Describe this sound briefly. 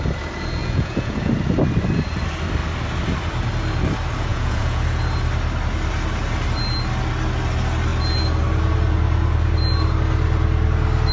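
A stationary New Routemaster double-decker bus with a diesel-electric hybrid drivetrain, idling with a steady low hum.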